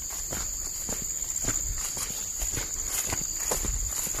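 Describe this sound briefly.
Footsteps walking at a steady pace on a grassy dirt track, over a steady high-pitched chorus of insects.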